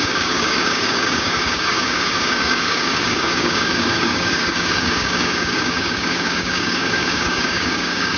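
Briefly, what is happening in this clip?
Countertop blender running at full speed with a steady whine, blending frozen pomegranate seeds and ice into juice.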